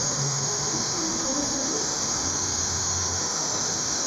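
Handheld hair dryer running steadily, a constant rush of air, blow-drying hair over a round brush.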